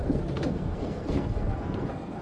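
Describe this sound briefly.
Wind buffeting the microphone, a steady low rumble, over water moving around the boat, with a few faint knocks.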